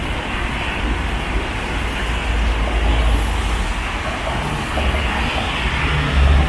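Traffic on a rainy city street: a steady hiss of rain and tyres on wet pavement, with a low engine rumble from passing vehicles that grows louder near the end.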